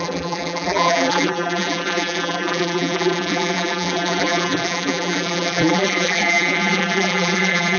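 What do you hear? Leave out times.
Diesel tractor engines working hard in deep mud, revving up and down.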